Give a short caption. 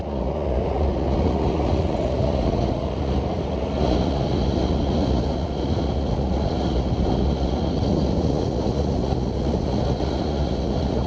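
Wind buffeting a bicycle-mounted camera's microphone on a fast descent: a loud, steady rumble.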